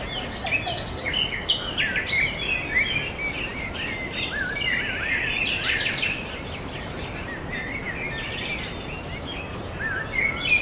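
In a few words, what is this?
songbird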